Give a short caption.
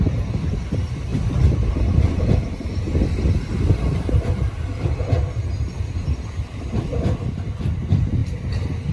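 Electric commuter train rolling slowly along the track beside the platform: a steady low rumble with wheels clicking and knocking over the rail joints.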